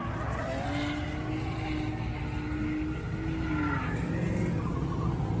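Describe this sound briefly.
Drift cars sliding through the course.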